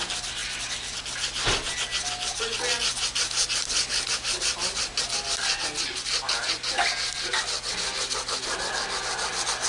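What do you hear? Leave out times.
Pencil shading on sketchbook paper.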